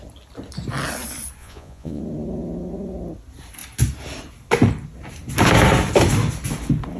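Bernese mountain dog and kitten play-fighting: a low growl lasting about a second and a half near the middle, then several sudden bumps and scuffles, the loudest about three-quarters of the way through.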